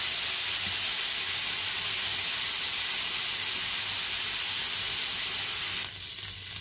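Diced beef and chorizo sizzling in hot oil in a frying pan: a steady hiss that drops off suddenly about six seconds in, leaving a quieter crackle.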